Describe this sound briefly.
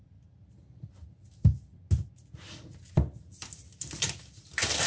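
Cardboard retail headphone box being unwrapped and handled on a tabletop.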